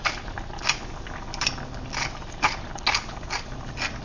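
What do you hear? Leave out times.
Pepper mill being twisted by hand.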